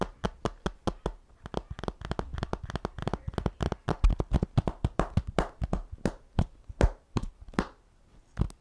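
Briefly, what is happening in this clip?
Fingers tapping quickly and unevenly on a hard object close to the microphone.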